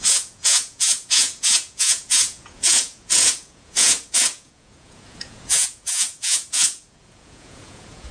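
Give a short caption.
Can of compressed air spraying through its straw nozzle in short hissing puffs, blowing dust out of a graphics card's heatsink.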